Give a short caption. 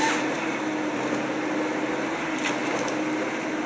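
Hyundai 160 excavator's diesel engine running steadily as it works a Ponsse harvester head.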